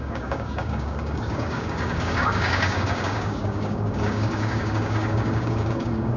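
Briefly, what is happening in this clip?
Inside a Mercedes-Benz Citaro G articulated city bus under way: steady low engine and driveline hum with rattles from the body.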